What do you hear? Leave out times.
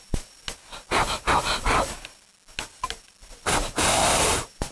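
A person blowing repeated puffs of air onto a Shih Tzu's fur close to the microphone.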